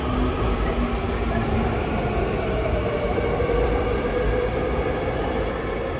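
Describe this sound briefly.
Seoul Subway Line 2 electric train moving along the platform, its traction motors whining in several tones that slowly shift in pitch over a steady rumble of wheels on rails.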